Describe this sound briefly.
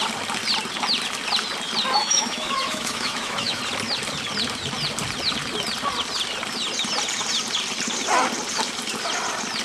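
Birds calling outdoors.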